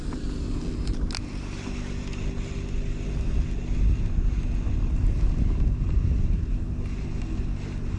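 Wind buffeting the microphone, with the steady whir of a baitcasting reel being cranked to retrieve a lure, and a single click about a second in.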